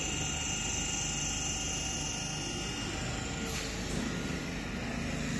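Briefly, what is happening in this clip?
Automatic parts-washing machine running, with water jets spraying steadily against the inside of its cabinet as it cleans chainsaw crankcases.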